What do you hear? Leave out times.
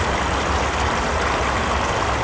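A small stream's water running over stones and snagged branches, a steady rushing. It is broken by four brief, sudden gaps.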